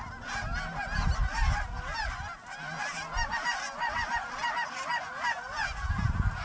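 A flock of large birds calling overhead: many short calls that rise and fall and overlap in a steady chorus, with a low rumble now and then.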